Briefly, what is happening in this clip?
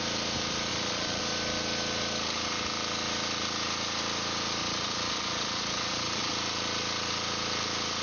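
Diesel generator engine running steadily under an electrical load of about 1500 watts.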